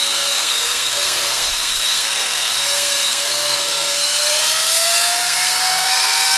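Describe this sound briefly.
Table saw running and cutting wood: the motor's whine drops in pitch as the blade takes load in the cut and climbs back as it frees up, several times over.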